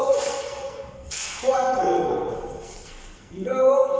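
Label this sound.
voice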